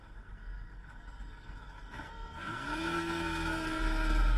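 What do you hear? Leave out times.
1979 Arctic Cat El Tigre 6000's liquid-cooled 440cc Suzuki two-stroke engine running steadily.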